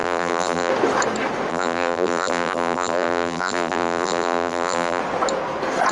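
Footsteps on a hard tiled mall floor, about two steps a second, over a steady background hum.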